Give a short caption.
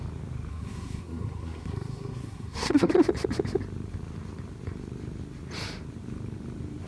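Munchkin cat purring steadily, a low pulsing rumble, while it is content and being petted.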